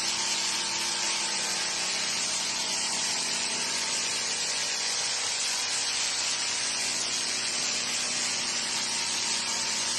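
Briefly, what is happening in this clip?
Electric drum floor sander with a 300 mm sanding drum running steadily while sanding down a wooden floor: a steady motor tone over a constant hiss of abrasive on wood.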